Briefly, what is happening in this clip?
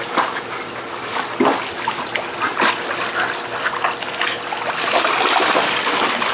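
Two dogs swimming in a swimming pool.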